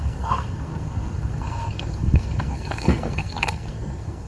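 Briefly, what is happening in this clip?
Capuchin monkey drinking from a plastic bottle: small wet mouth and swallowing sounds with scattered light clicks.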